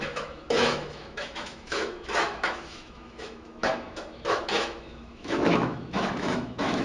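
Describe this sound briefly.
Trowel scraping tile mortar out of a bucket and spreading it over the back of a ceramic tile, in a run of short, irregular scraping strokes.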